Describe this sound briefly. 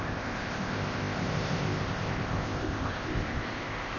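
Road traffic.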